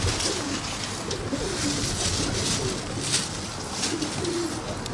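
Pigeons cooing in a few short low calls, over a steady hiss of wind on the microphone.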